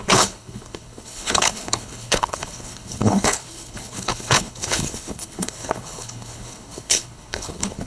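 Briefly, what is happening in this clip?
Handling noise from a phone camera being gripped and readjusted: irregular knocks, clicks and short rubbing rustles close to the microphone, over a faint steady low hum.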